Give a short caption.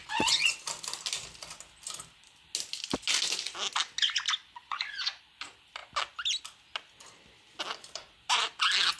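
Budgerigar chattering and chirping in short, high, squeaky warbled bursts with brief pauses between them.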